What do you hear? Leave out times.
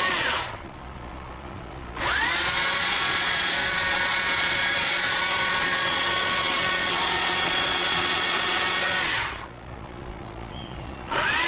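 Electric Stihl chainsaw whining at full speed while rounding over and blending the owl carving.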